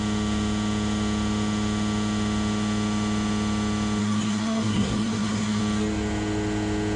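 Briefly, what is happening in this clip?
Diesel pump test bench running at a steady speed, giving an even, pitched machine hum with a couple of faint knocks.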